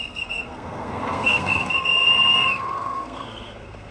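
A traffic policeman's whistle: a run of short blasts, then one long blast about one and a half seconds in. Under it, a car pulls up.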